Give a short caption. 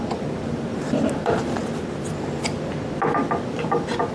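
Irregular metallic clicks and clinks from an industrial sewing machine's needle-bar and presser-bar mechanism being moved slowly by hand, about a dozen in all, some with a brief ring.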